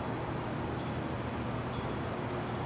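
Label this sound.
cricket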